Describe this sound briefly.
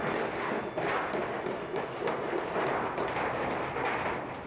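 Long-handled hand shears cutting through a thin stainless steel sheet: a run of irregular crisp snips, with the thump and rattle of the large sheet flexing as it is bent back.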